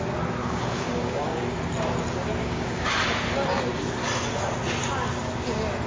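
Horses working on soft arena dirt, hoofbeats mixed with cattle movement and indistinct voices, with short noisy flares about two and a half seconds in and again near four and a half seconds in.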